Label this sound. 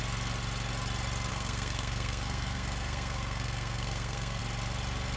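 lawn mower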